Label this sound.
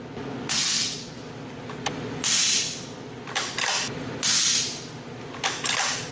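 suppressed rifle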